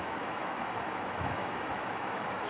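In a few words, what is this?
call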